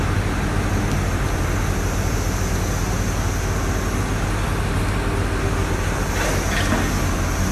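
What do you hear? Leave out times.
Truck engine idling steadily, heard from inside the cab, with a few faint knocks scattered through.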